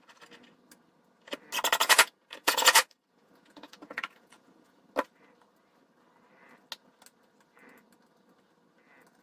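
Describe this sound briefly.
Cordless drill driving screws into wood in short bursts.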